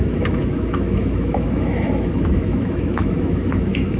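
Scattered light clicks and crinkles of a Kinder Surprise chocolate egg being unwrapped from its foil and handled.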